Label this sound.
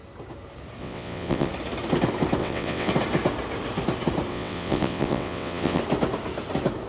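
passing train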